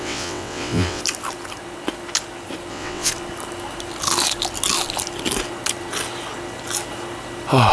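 Close-miked biting and chewing of crispy fried chicken: scattered crunches of the batter and wet mouth clicks. A short voiced sound from the eater comes near the end.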